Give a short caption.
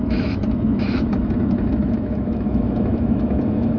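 A countertop oven runs with a steady hum, after a few clicks as its timer dial is turned.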